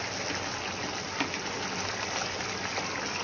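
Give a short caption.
Egg curry bubbling steadily in a frying pan, a soft continuous sizzle and bubbling, with a few small clicks scattered through it.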